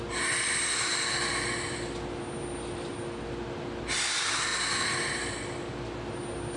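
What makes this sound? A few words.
train air system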